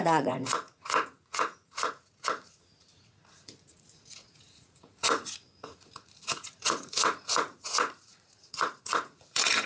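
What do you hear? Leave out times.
Kitchen knife dicing apple on a cutting board.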